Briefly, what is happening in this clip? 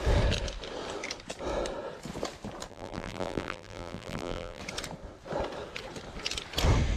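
A tree climber working up a rope through the branches: a steady run of rustles, clicks and scrapes from leaves, bark and metal climbing hardware.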